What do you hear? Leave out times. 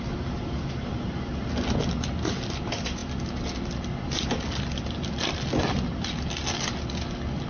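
Steady hum of a commercial kitchen's ventilation.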